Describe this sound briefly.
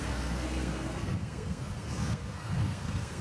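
Wind buffeting the microphone: a gusty low rumble.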